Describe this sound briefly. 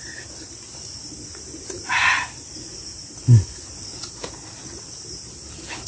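Insects singing in a steady, high-pitched drone.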